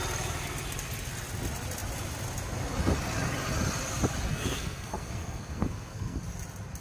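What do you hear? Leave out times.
Electric arc welding on an e-rickshaw's rear axle behind the brake drum: the arc gives a steady crackling hiss.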